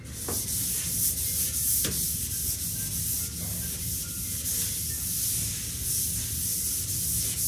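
Chalkboard eraser wiping chalk off a chalkboard: a steady, hissing rub that swells and eases with the strokes. It starts about half a second in and stops shortly before the end.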